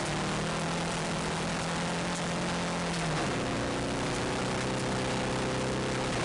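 VW Beetle rally car's engine pulling hard at speed on gravel, heard from inside the car: the engine note holds and rises slightly, drops sharply in pitch about halfway through as it shifts up, then climbs again. A constant rush of tyres and gravel runs underneath.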